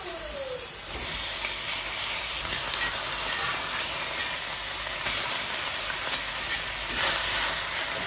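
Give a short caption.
A wooden spoon stirs and knocks against a glass measuring cup, with scattered clinks.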